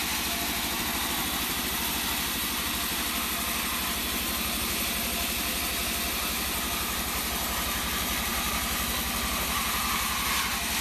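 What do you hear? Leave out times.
Sawmill band saw running steadily with an even low pulse from its drive, while a slab of wangkal wood is pushed through the blade.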